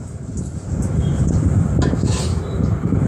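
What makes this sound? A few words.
kitchen utensils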